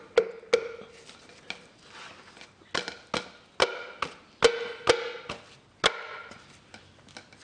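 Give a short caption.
A new rubber steering rack boot, sprayed with silicone, is worked by hand onto the tie rod.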